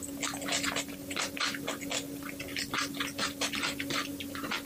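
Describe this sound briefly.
A person chewing crispy fried chicken and rice up close.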